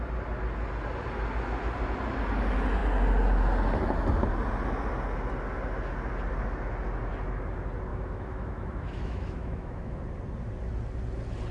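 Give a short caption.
Street traffic noise.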